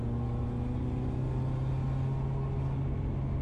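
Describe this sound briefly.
Nissan SR20DET turbocharged four-cylinder engine heard from inside the stripped cabin, pulling under way at a moderate, steady speed.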